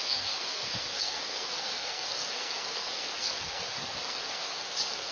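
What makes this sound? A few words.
insects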